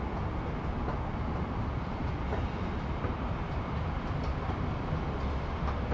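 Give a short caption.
Steady background noise of road traffic carried into an open-sided station concourse.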